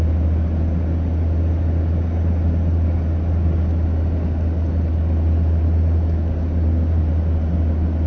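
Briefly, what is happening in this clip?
Car engine and road noise heard from inside the cabin while driving.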